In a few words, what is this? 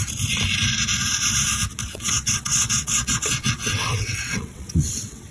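pencil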